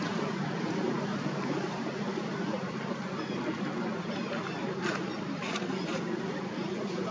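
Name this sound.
ambience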